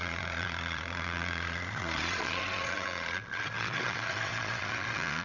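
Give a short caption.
Fiat 640 tractors' diesel engines running under load as one tows the other, bogged down in mud, out on a rope.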